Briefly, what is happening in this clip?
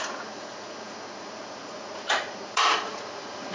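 Scattered metallic clicks, clinks and light rattles of hands and tools working on the steel frame of a Scag Tiger Cub zero-turn mower while the seat cable is refitted.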